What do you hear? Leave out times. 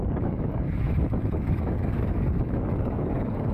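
Steady wind buffeting the microphone over the low, even rumble of a moving vehicle on the road.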